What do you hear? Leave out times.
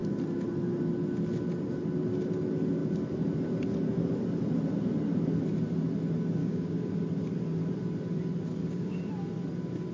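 Cabin noise of a Boeing 737-700 taxiing, heard inside from a window seat over the wing: its CFM56-7 jet engines at idle give a steady low rumble.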